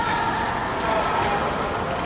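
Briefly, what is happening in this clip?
Steady wash of indoor swimming-pool noise: water splashing and churning from a swimmer's freestyle strokes, with faint distant voices echoing under it.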